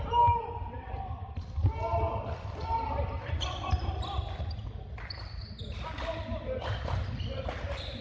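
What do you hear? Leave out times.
A basketball bouncing repeatedly on a hardwood gym floor during play, with players' voices calling out through much of the time.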